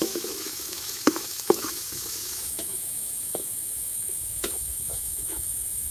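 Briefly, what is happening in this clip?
Sliced shallots, garlic and red chilli sizzling in hot oil in a wok, with sharp clinks and scrapes of a spatula against the metal.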